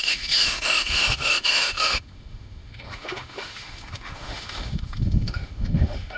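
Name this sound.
scraping, water splashing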